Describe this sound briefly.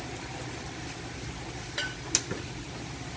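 Metal parts of a transmission being handled on a workbench: a few sharp clinks and knocks.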